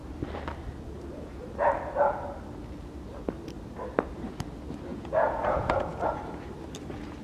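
An 8-week-old Siberian husky puppy barking in two short bursts, one about two seconds in and a longer one past five seconds.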